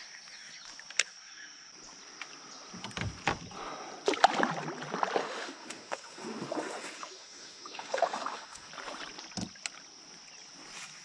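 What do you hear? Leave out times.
Kayak paddle strokes swishing through calm river water.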